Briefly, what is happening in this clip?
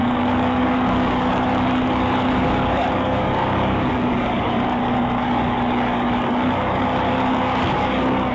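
Speedboat engine running hard at a steady high pitch while towing an inflatable ride.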